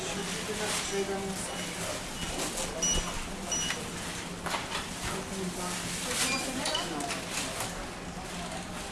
Soundscapes > Indoors
GM Supermarket France
Recording of a supermarket in south of France, close to the cashier with a Zoom H5.
Cashier, Supermarket, Beep, France